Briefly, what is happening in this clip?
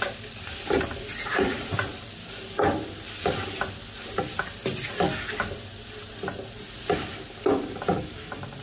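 Wooden spatula stirring and scraping vegetables and chicken in a nonstick wok, with scattered knocks against the pan.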